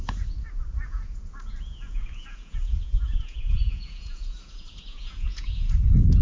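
Waterfowl calling in the distance, over a low rumbling noise that swells to its loudest near the end.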